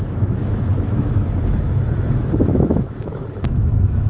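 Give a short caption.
Car driving, heard from inside the cabin.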